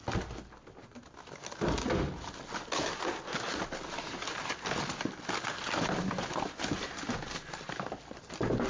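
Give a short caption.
Cardboard box inserts and a plastic bag being handled and pulled apart: irregular rustling, crinkling and scraping.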